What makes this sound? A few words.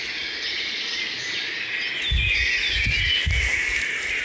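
bird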